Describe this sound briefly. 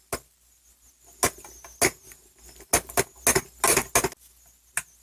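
Plastic toys being handled and set down on a tabletop.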